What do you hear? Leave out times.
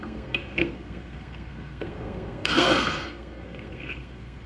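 Plastic parts of an electric food grinder being handled and fitted together.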